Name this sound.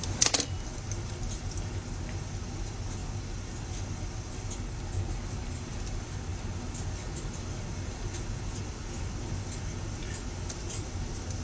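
background rumble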